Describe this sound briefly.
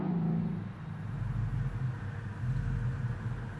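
A 1965 Ford Mustang fastback's engine accelerating.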